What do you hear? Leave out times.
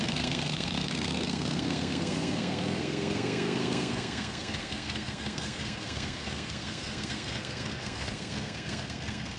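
Motorcycle engine accelerating under the rider.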